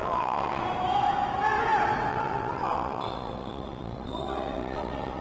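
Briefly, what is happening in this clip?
Basketball game sounds in an echoing gym: a ball bouncing on the hardwood court under a steady hubbub of overlapping voices.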